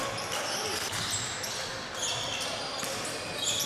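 Basketball game sounds on a wooden gym court: a ball bouncing, sneakers giving short high squeaks, and indistinct players' voices.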